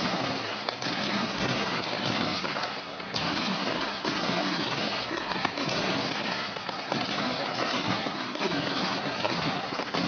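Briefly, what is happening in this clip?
Starmine fireworks barrage.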